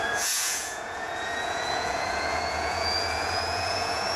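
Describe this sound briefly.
EMD GT46AC diesel-electric locomotive, with its 16-cylinder 710 two-stroke engine, running during startup.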